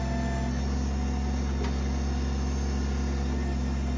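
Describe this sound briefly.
Kubota BX23S tractor-loader-backhoe's three-cylinder diesel engine running steadily under load while the backhoe digs at a tree stump's roots.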